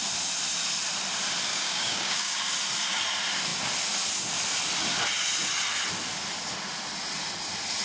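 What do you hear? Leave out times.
Steam locomotive letting off steam.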